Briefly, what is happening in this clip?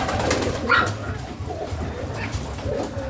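A flock of fancy pigeons cooing softly over a low steady hum.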